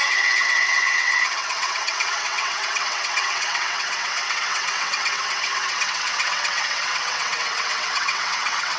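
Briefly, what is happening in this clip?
OO gauge model trains running on the layout: a steady rattle of wheels and motors over the track.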